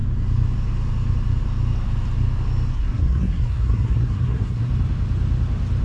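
Sailboat's inboard engine running at low speed, a steady low rumble heard from on deck as the boat is brought slowly into its berth.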